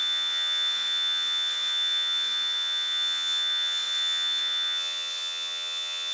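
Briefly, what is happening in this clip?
A benchtop band saw cutting out a small wooden lure blank, the cutting sound rising and falling.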